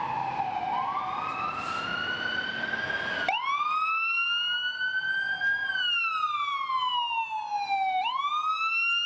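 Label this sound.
siren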